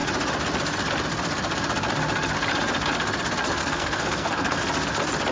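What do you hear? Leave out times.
Mobile soil screening plant running steadily under load: a diesel engine, a rubber conveyor belt and a screen deck, with soil and stones tumbling onto the grid as an excavator bucket tips a load in.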